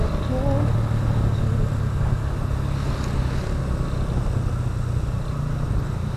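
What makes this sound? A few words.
motorcycle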